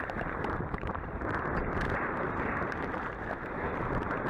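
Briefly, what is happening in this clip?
Sea water rushing and splashing against a waterproof camera riding at the surface, with wind buffeting the microphone: a dense, muffled rush with scattered sharp clicks of spray hitting the case.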